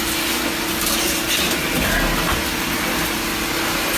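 Steady hum of a kitchen appliance, with a few faint knocks and rustles around the middle as oven-mitted hands handle glass baking dishes on the stove top.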